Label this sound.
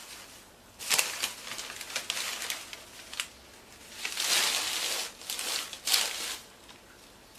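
paper packing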